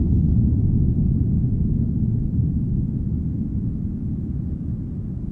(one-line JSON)
{"title": "Havnevej, Struer, Danmark - Struer Harbor sounds from a empty big oil tank", "date": "2022-09-30 09:00:00", "description": "Throwing stones into a large oil tank and pounding on the wall with my fist. recorded with Rode\nNT-SF1 Ambisonic Microphone. Øivind Weingaarde", "latitude": "56.49", "longitude": "8.61", "altitude": "2", "timezone": "Europe/Copenhagen"}